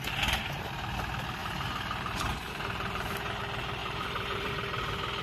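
Diesel tractor engines running steadily at idle: a John Deere 5050D close by, with a Sonalika tractor behind it. A brief knock about half a second in.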